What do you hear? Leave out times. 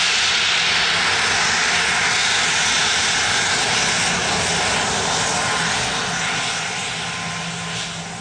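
Gulfstream business jet taxiing past on its two rear-mounted jet engines: a steady whine and rushing hiss over a low hum.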